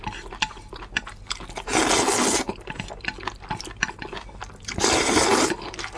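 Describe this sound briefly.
A person loudly slurping spicy stir-fried instant noodles, about six long slurps with chewing and small chopstick clicks between them.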